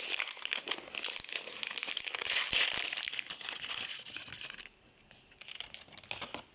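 A crinkly plastic toy wrapper being torn open and peeled off a small doll by hand, crackling densely for about five seconds, then a few scattered crinkles.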